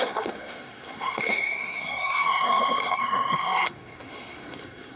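A hungry kitten giving one long meow held at a steady pitch for about two and a half seconds, starting about a second in: a cry for food. A few sharp clicks sound around it.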